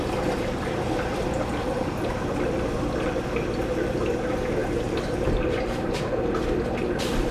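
Water trickling steadily, an even watery hiss with no breaks.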